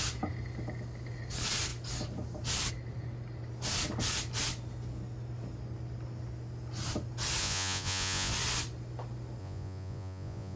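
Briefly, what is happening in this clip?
Handheld garment steamer puffing steam onto a finished mink coat in short hissing bursts, some single and some in quick runs of two or three.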